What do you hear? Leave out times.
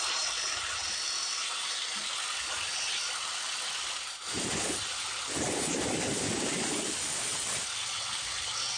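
Electric angle grinder switched on and spinning up with a rising whine.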